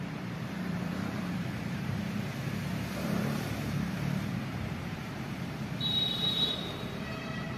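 Steady low rumble of road traffic, with a brief high-pitched tone about five and a half seconds in and fainter held tones near the end.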